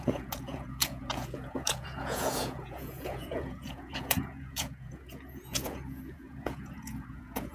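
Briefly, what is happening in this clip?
Close-miked eating.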